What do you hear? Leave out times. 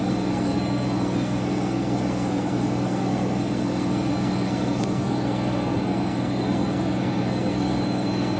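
Candy front-loading washing machine in its final spin, the drum turning at a steady high speed with a loud, even drone.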